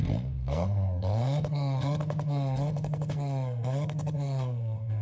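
Honda Accord's engine and exhaust revved up and held against the launch-control rev limiter, the flat high note broken by rapid crackling pops. The revs drop and climb again twice.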